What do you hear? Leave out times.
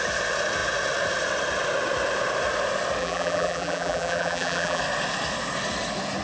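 Radio-controlled scale Hughes 500 helicopter flying a low pass.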